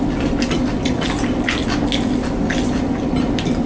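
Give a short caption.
People eating rice with their hands: wet chewing and lip-smacking, with irregular small clicks and squelches, over a steady low hum.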